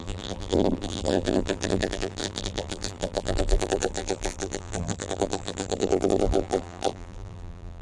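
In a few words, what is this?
mechanism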